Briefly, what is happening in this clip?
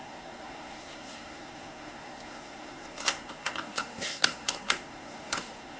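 Clicks and light knocks of a DVR's metal hard-drive bracket and IDE ribbon cable being handled and fitted by hand.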